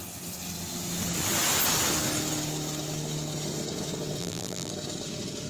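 Two diesel turbo Thai long-tail racing boats running flat out as they race past. The sound swells to its loudest about one and a half seconds in with a rush of spray and engine, then the engine note drops a little and eases off as they move away.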